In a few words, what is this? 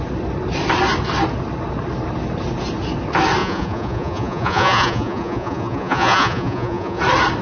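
knife cutting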